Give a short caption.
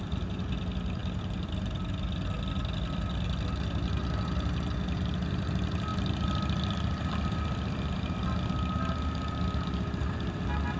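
Motorcycle engines running steadily on the move, the rider's 2015 Triumph Bonneville T100 parallel-twin among them, as a continuous low rumble.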